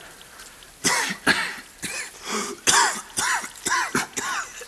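A badly wounded man coughing in a run of short, rough coughs, some with a voiced groan in them, starting about a second in.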